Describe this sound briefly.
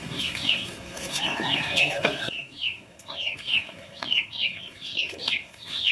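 Chickens clucking and birds chirping.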